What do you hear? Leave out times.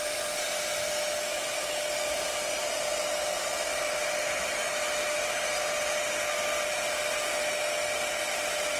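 CNC router spindle running at a steady whine while it cuts into a wooden pillar turning on the machine's rotary axis.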